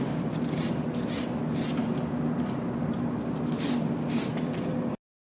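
Short, scratchy rubbing strokes, a handful at uneven intervals, as the thin wire end of a hand-wound motor coil is rubbed with a small blue abrasive piece to strip its enamel. A steady low room hum runs underneath, and everything cuts off abruptly near the end.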